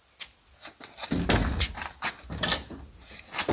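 Heavy wooden LVL beam being set down onto timber wall framing: a deep wooden thump about a second in, then several lighter knocks as it settles.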